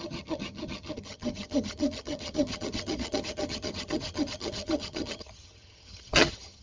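Folding pruning saw cutting through a dry, barkless dead branch in quick, even back-and-forth strokes; the sawing stops a little before the end, followed by one sharp thump.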